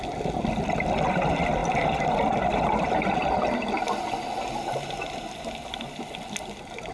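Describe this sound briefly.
A scuba diver breathing through a regulator, heard underwater.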